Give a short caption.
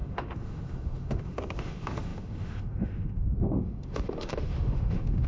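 Wind buffeting the microphone over water lapping at a kayak's hull, with a scattering of short clicks and knocks of gear being handled.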